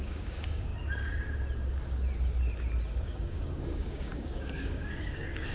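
Small birds calling, a scatter of short thin chirps and whistles, over a steady low rumble.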